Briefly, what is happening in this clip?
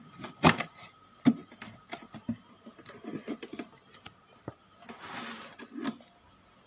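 Irregular knocks, clicks and a brief scrape of hands handling an amplifier cabinet, a metal tool and its circuit board, with no steady rhythm.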